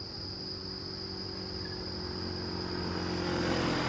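Street traffic: a low engine hum under a steady high-pitched insect drone. The engine noise grows louder near the end as a motorcycle comes close.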